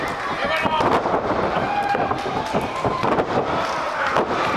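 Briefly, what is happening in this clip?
Wrestling crowd shouting and cheering, cut through by repeated sharp slaps and thuds of bodies hitting the ring mat as a wrestler is slammed down and pinned.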